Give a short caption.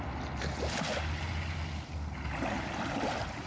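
Small, gentle waves lapping and washing up a pebbly sand beach, one soft wash after another.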